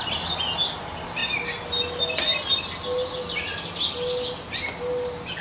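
Several wild birds chirping and calling at once: a jumble of short, high chirps and trills, with a lower plain note repeated about four times, roughly a second apart.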